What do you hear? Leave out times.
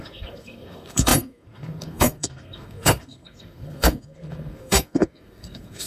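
Hammer striking a centre punch on a metal strip laid on a length of railway rail used as an anvil, marking hole centres through a paper template.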